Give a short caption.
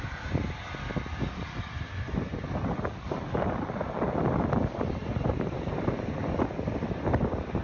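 Car engines running, mixed with wind buffeting the microphone.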